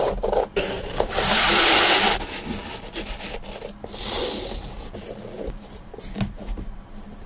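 Flat shoelaces being pulled through a sneaker's eyelets, making rubbing swishes: a short one at the start and a longer one about one and a half seconds in. Then come a softer swish and light rustles and ticks as the lace is handled.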